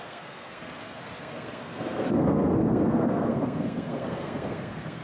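A clap of thunder rumbles in suddenly about halfway through, loudest for about a second, then slowly fades, over a steady hiss of rain.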